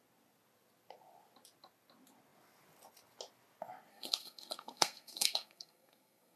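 Hare's ear dubbing being pulled from its dispenser and worked between the fingertips: a run of dry crackling and rustling with small clicks, thickest and loudest in the middle.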